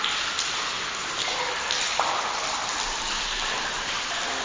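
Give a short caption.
Water drops falling irregularly into still water in a cave, each drip a sharp click or short pitched plink, over a steady hiss of more dripping and trickling water.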